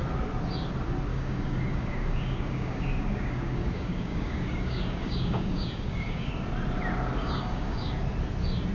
Klagenfurt am Wörthersee, Österreich - Backyard, Garden Sounds
saturday morning, cars, gardening noises, urban suburb, family home